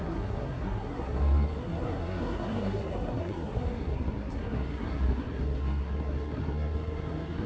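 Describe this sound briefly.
City road traffic going by: the steady running noise of cars and heavier vehicles.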